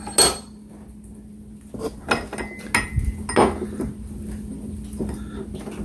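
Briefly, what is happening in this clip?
Metal clanks and clinks as a steel handlebar spindle and tools are handled in a bench vise.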